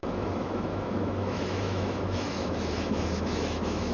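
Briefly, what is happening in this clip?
A bristle brush scrubbing wood stain onto a bare wooden chair seat in quick repeated strokes, and later a rag rubbing the stain off the wood.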